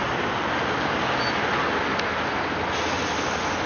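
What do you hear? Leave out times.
A skip lorry with a loader crane, its engine running as it moves along the road, over steady traffic noise.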